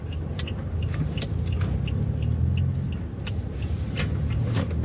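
Road rumble and engine hum inside an ambulance driving over a rough road, with frequent short knocks and rattles from the cabin and a light regular ticking about three times a second.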